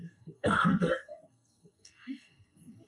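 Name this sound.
cough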